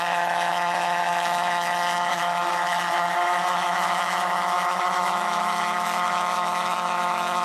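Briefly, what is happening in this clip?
Pulse jet engine of a radio-controlled delta-wing jet model running on its launch stand: a loud, steady drone held at one pitch.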